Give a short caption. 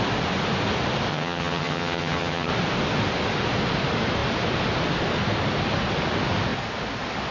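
Mountain stream rushing and splashing over boulders and small cascades in a steady roar of water, swollen with rainwater after a long rainy spell.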